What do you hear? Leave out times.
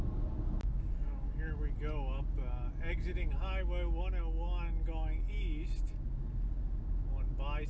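Steady road and engine noise of a car being driven, heard from inside the cabin as a constant low rumble.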